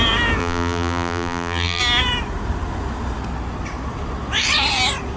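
White cat meowing three times, about two seconds apart, the third call rougher and more breathy than the first two.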